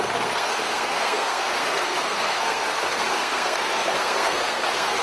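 Fast, shallow river rushing over rocks and riffles: a steady, even rush of water.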